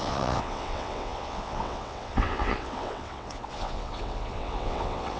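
Small waves washing in at the edge of a sandy beach, with wind rumbling on the microphone; a short louder sound about halfway through.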